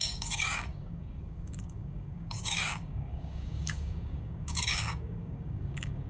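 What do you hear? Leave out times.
Metal spoon clicking and scraping against bowls: a short click.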